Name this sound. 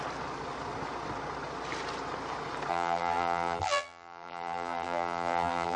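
air horn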